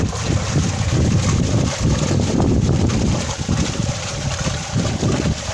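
Bosch Classixx 6 front-loading washing machine drum turning on a rinse-and-spin cycle, with water sloshing and a whole pineapple tumbling inside, giving irregular low thumps.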